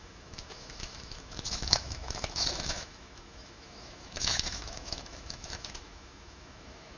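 A foil trading-card pack wrapper of 2018 Bowman Baseball being torn open and crinkled by hand. It comes faintly in two spells, about one and a half seconds in and again about four and a half seconds in.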